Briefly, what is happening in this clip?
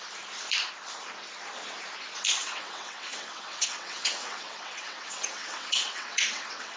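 Close-miked eating by hand of mutton curry and rice: irregular sharp, wet smacks and clicks of chewing and of fingers working the saucy food, some clustered close together and a few much louder.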